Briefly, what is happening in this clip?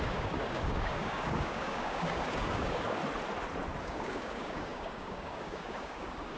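Tidal rapids: churning, rushing whitewater, with wind buffeting the microphone.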